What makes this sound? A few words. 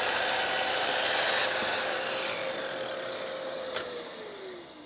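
mitre saw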